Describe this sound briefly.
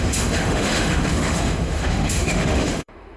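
Container freight train's wagons rolling past, with steady wheel-on-rail noise and repeated clicks as the wheels cross rail joints.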